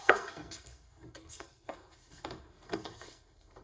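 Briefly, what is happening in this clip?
Clicks, taps and knocks of a bottom undertray panel and its fastening hardware being handled and fitted, scattered irregularly, with a few sharper knocks.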